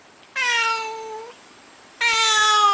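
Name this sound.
cat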